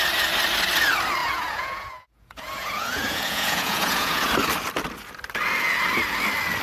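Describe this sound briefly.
Toy RC truck's electric motor and gears whining as it drives through snow, the pitch rising and falling with the throttle. A few short blips come first.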